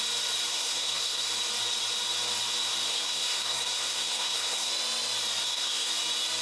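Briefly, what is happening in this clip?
Parrot AR.Drone quadcopter's four geared electric motors and propellers running, a steady high whine.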